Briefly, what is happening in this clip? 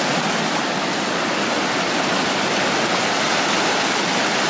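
Ocean surf washing over and around shoreline rocks.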